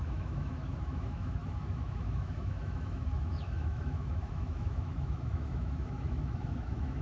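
Steady low rumble of outdoor street ambience, with a faint short high chirp about three and a half seconds in and another near the end.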